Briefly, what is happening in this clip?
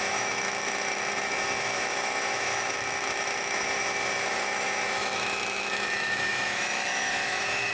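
Large industrial machinery running steadily: a continuous loud hum with a high whine and several steady tones.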